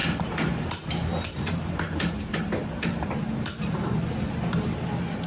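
Large butcher's knife clicking and tapping against a split goat skull and a wooden chopping block as meat is scraped and pried off the bone: irregular sharp clicks, several close together at first, then a few spaced out. A steady low hum runs underneath.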